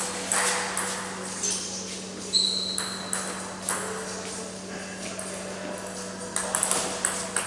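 Table tennis balls clicking off bats and tables in irregular strokes, with a quick run of rally hits about six and a half seconds in, over a steady low hum.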